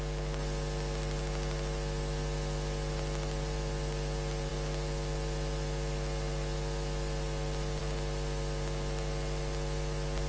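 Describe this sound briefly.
Steady electrical mains hum on the meeting room's microphone feed, with no other sound.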